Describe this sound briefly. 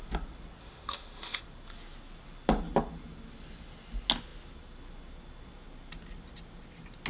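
Scattered small clicks and taps of hobby tools being handled and set down on a workbench, with a few louder sharp clicks among them.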